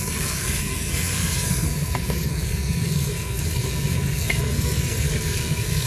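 Chicken pieces sizzling as they fry in hot oil in a clay pot, with a spoon stirring through them at first.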